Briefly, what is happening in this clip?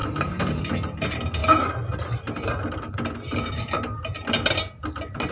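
Steel ladle stirring milk in a metal pot, scraping and clinking against the bottom and sides in quick, repeated strokes.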